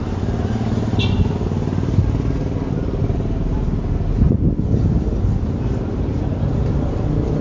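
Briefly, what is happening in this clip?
A motor vehicle engine running, a steady low rumble.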